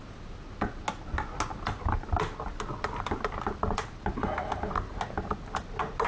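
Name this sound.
spoon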